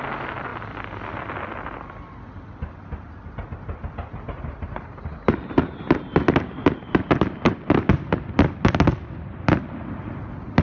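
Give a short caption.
Aerial firework shells bursting in a series of sharp bangs.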